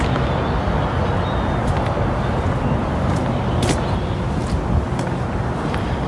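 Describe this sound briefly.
Footsteps on asphalt with a few scattered sharp clicks, over a steady low outdoor rumble.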